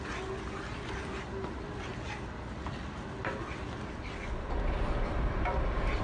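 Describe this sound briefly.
Wooden spoon stirring a simmering crawfish cream sauce in a cast iron skillet, with a faint sizzle. Two sharp knocks.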